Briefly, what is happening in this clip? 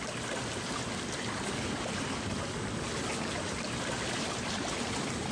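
Water lapping and washing against a rocky shoreline, a steady rush with small scattered splashes, with some wind noise on the microphone.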